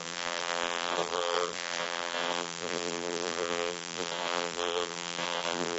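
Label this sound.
breath blowing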